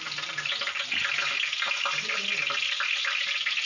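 Banana-leaf parcels of porotta and beef curry sizzling steadily in hot oil in a wide pan, a dense, even crackle of frying.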